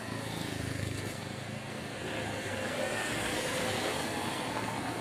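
Motor scooter passing close by, its engine swelling about half a second in, followed by steady engine and road noise from vehicles on the road.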